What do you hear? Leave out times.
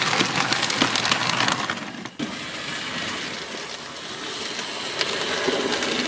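HO-scale model freight train rolling past on the track, a steady rushing rattle of wheels on rail.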